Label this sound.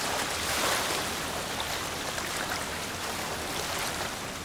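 ocean waves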